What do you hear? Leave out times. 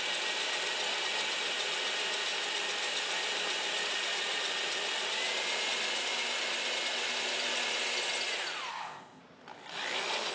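Handheld electric drill running steadily as its bit cuts down through a lifter bore into the valve guide of a cast-iron Model T Ford engine block, lubricated with cutting fluid and fed with light pressure.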